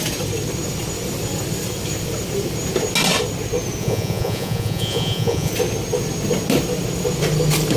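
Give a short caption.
Cooking at a pot of boiling broth.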